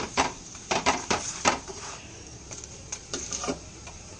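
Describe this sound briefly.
Slotted metal spatula tapping and scraping against a non-stick frying pan in short, irregular clicks as it presses a paratha shallow-frying in oil, over a faint steady sizzle.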